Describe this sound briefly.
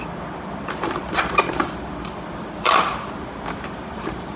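Irregular clicks and knocks from small objects being handled.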